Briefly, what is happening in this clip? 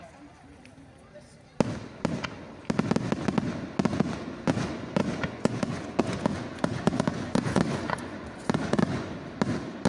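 Aerial fireworks display.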